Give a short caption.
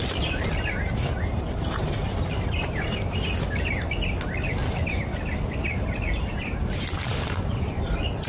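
Small birds chirping in quick, repeated twittering runs, with a few sharp knocks and rustles of twigs as the camera is pushed against the nest, over a low rumble of wind and handling noise.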